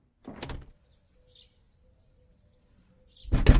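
A door being opened and then pulled shut, the shut the loudest sound, right at the end.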